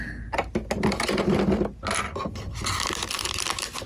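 Plastic clicks and rattles of a small plastic key working the lock of a plastic toy-box compartment door and the door swinging open, then rustling and crinkling as a wrapped item is pulled out of the compartment near the end.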